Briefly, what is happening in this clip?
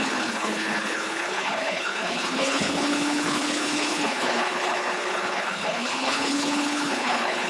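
Electrolux Ergorapido Lithium cordless stick vacuum running on carpet. A steady motor hum runs under the brush-roll motor in the floor nozzle, which keeps speeding up and slowing down.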